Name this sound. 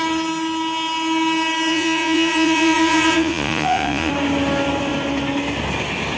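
train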